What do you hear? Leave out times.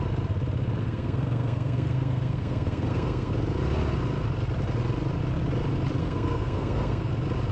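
Dirt bike engine running under way at a steady moderate speed. Its note holds and lifts slightly.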